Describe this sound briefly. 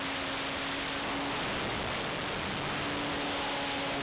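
Electric motor and propeller of a radio-controlled model plane heard from an onboard camera, buried in heavy wind rush from the slipstream.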